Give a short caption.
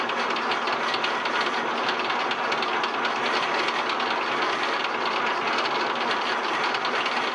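1967 South Bend 13-inch lathe running at slow speed under power feed while threading a screw at 10 threads per inch, with a steady, dense mechanical clatter throughout.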